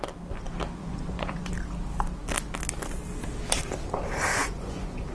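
Close-up biting and chewing of a chocolate-coated ice cream bar: the chocolate coating cracks and crunches in many sharp snaps, with a longer, noisier crunch about four and a half seconds in.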